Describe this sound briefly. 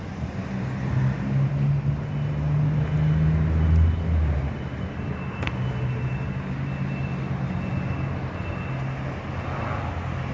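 A bus's diesel engine runs close by with a steady low hum.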